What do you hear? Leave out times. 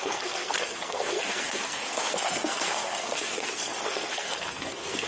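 Water splashing as a hooked coho jack thrashes in the shallows and is grabbed by hand.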